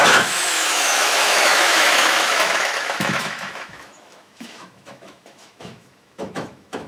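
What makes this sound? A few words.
reciprocating saw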